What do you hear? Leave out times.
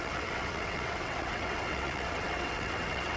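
Fire engine's pump engine running steadily under a constant rush of noise from the hose jets and the fire, with a faint steady high whine over a pulsing low rumble.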